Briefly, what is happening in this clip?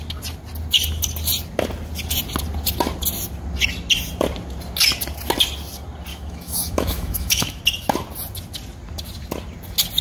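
Tennis rally on a hard court.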